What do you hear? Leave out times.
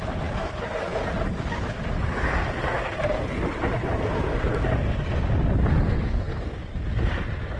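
Wind rushing over a GoPro action camera's microphone while snowboarding at speed. Under it.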